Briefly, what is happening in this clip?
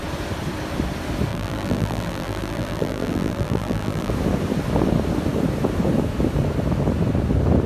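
Strong wind buffeting the microphone on the deck of a ship under way, over the rush of the ship's wake on the sea.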